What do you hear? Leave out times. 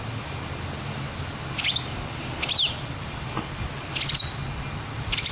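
Brown-and-yellow marshbirds calling.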